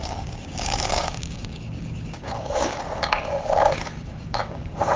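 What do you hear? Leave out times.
Chewing and crunching of food amplified through a handheld megaphone, loud, in a string of irregular bites.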